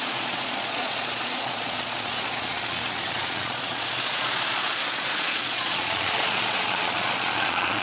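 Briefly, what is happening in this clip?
Monster truck engine running loud and steady, its pitch rising and falling now and then as it is throttled.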